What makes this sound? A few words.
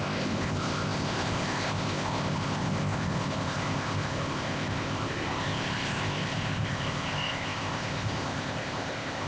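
rumble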